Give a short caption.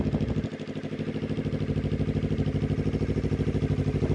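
Suzuki GSX250R motorcycle engine idling steadily, with a few brief dips in the sound.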